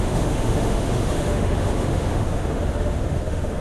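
Motorcycle riding along at steady road speed: a continuous low rumble of engine and wind rush on the rider's microphone.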